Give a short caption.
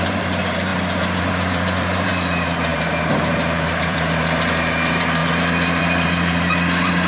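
New Holland T6070 tractor's six-cylinder diesel engine running steadily while working a Vicon round baler.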